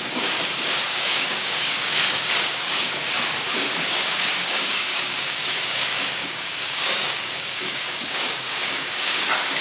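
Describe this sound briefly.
Woven rush tatami omote mat rustling and scraping as it is rolled tightly by hand: a steady dry hiss with many small scrapes.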